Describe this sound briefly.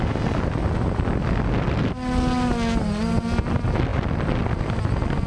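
DJI Phantom quadcopter's motors and propellers buzzing in flight, heard from a camera slung just beneath it, with wind noise on the microphone.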